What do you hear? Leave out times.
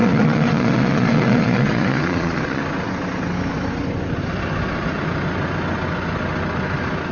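An engine idling steadily.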